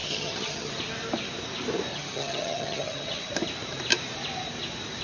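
Outdoor ambience: a steady high insect whine with rapid chirps about four a second, and two sharp clicks a little past the middle.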